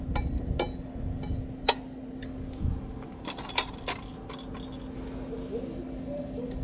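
Small metal clicks and clinks of new brake pads and caliper parts being handled and fitted into a motorcycle's rear brake caliper, with parts picked out of a tray, over a steady low hum.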